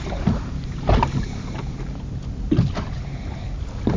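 A fishing boat on choppy open water: a low steady rumble of wind and water around the hull, with a few light knocks, the loudest about a second in.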